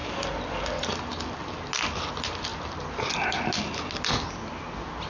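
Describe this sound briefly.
Close-miked eating of king crab: crab meat pulled from the shell by hand and chewed, heard as sharp clicks, cracks and wet mouth smacks. They come irregularly.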